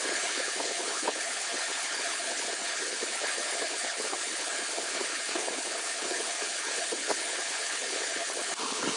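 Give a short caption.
Steady hum of an electric fan running, with faint scattered clicks.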